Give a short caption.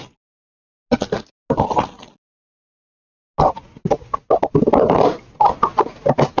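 A sealed trading-card hobby box being unwrapped and opened by hand: packaging and cardboard rustling and scraping, in short spells broken by dead silence.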